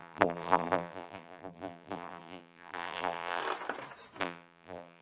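Hands handling a small plastic figure and fitting it to its stand: clicks and rustling, with one sharp click about half a second in.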